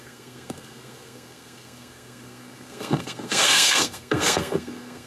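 Handling noise: scraping and rubbing for about two seconds, a little past the middle, as the round wooden clock blank is moved by hand on its plastic tray, over a steady low hum.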